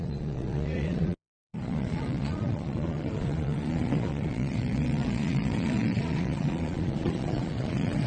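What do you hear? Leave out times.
Busy open-air market: scattered background voices over a steady low rumble and hum.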